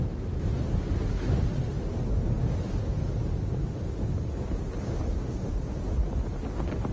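Strong wind of a desert sandstorm blowing steadily and buffeting the microphone with a deep, rumbling roar.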